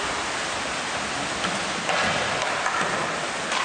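Kayak paddles splashing and churning pool water in a large indoor pool hall, a steady noisy wash.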